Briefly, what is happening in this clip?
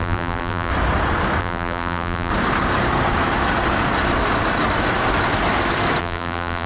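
City street traffic.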